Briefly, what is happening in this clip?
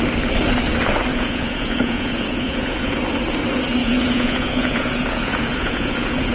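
Mountain bike riding down a dirt trail: wind buffeting the microphone and tyre and trail noise, with a steady buzzing tone that swells and fades.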